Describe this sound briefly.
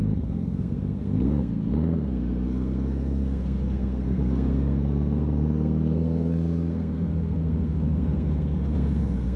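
2016 Suzuki Hayabusa's inline-four engine pulling up through the revs.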